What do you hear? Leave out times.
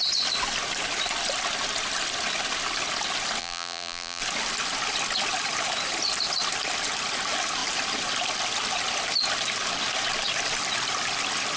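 Water trickling steadily.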